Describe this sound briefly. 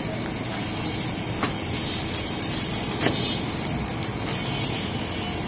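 Clear plastic garment bags crinkling as folded T-shirts are handled and packed: a few sharp crackles over a steady background hiss.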